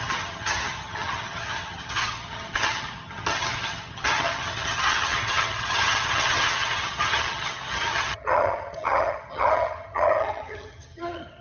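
A steady hiss with a low hum and a few knocks. After an abrupt cut, a Belgian Malinois barks about five times in quick succession, roughly one bark every half second, fading out near the end.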